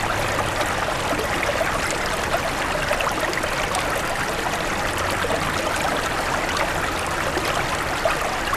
Fishpot Creek, Valley Park, Missouri, USA - Fishpot Creek
Water level was low so was able to get out on some rocks in the middle of the creek to make this ambient recording.